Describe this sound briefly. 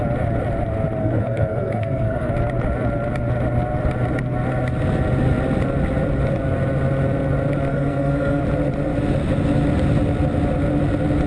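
Formula 1 racing tunnel boat's outboard engine running hard at speed over a steady rushing noise.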